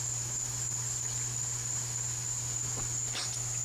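A steady high-pitched whine over a low hum, with a few faint clicks about three and a half seconds in.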